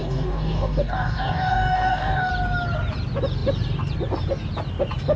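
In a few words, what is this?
rooster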